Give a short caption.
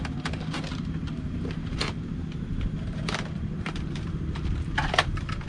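Irregular light clicks and knocks of footsteps and creaking on bamboo stairs and a bamboo floor, over a low steady rumble.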